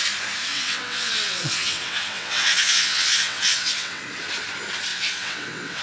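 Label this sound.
air blower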